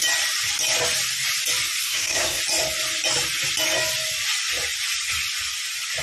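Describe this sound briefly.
Chopped onion, capsicum and tomato sizzling in oil in a metal kadai.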